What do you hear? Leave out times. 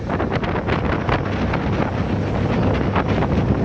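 Wind buffeting the microphone on the open deck of a moving ferry, over the rush of water from its wake.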